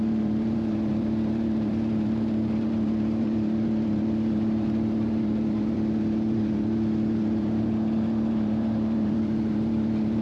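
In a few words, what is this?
aircraft engine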